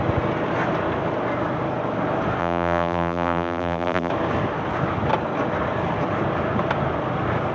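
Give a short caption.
Wind blowing across the microphone: a steady rushing noise, with a few light clicks and knocks.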